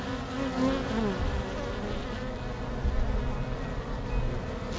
Langel, Köln, Deutschland - Bienen Anfang Oktober / Bees at the beginning of October
Die Sonne ist von den Bienenkästen verschwunden, die meisten Bienen sind auf dem Weg in den Stock. Viele haben einen weißen Rücken von den Blüten des großen Springkrautes, dass jetzt noch blüht. Im Hintergrund läuten die Kirchenglocken im Dorf.
The sun has disappeared from the beehives, most bees are on the way back to the hive. Many have a white back of the flowers of the bee-bums [Impatiens glandulifera] that still flourishes. In the background the church bells are ringing in the village.
3 October 2014, 18:15